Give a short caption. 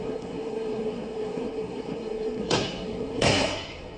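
Steel channel and angle pieces knocked and set down on a steel workbench.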